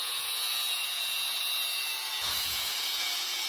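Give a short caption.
Angle grinder with a cut-off disc cutting through a rusty steel ball bearing, in two long cuts separated by a brief pause.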